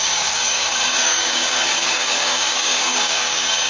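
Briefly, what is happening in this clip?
Small electric RC helicopter in a hover: a steady, high-pitched whine from its motor and spinning rotors.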